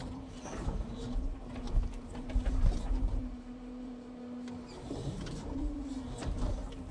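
Truck-mounted timber crane's hydraulics running with a steady hum that rises and falls in pitch twice as the crane works. Low knocks of pulpwood logs being handled come through underneath.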